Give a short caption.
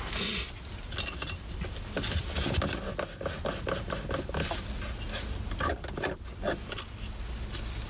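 Irregular clicks, knocks and rustling from a torque wrench and hands working at the steering shaft nut and steering wheel hub, over a low steady rumble.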